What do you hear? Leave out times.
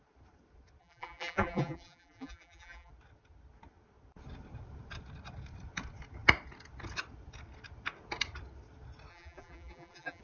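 Pliers and a small screwdriver clicking, tapping and scraping on the rusted pressed-steel parts of a 1950s Tonka toy while a wire hinge rod is worked out of a small door panel.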